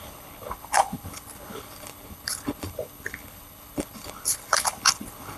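Plastic clicks and rubbing as gloved hands handle a cut-down 10 cc plastic syringe and an airsoft hand grenade, fitting the syringe barrel onto the grenade's fuse. One sharp click comes about half a second in, and a cluster of clicks near the end, over a faint steady hum.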